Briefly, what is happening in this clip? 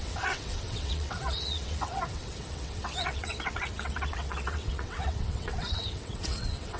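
Ducklings peeping in short, scattered high calls throughout.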